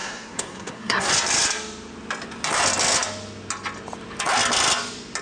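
Cordless impact wrench with a 19 mm socket running the bolts of a steel skid plate tight, in four short rattling bursts of about half a second each, one bolt after another.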